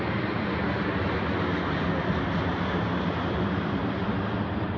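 Boeing 737-800 airliner passing overhead on its climb-out after take-off, its two CFM56-7B turbofan engines giving a loud, steady rush of jet noise.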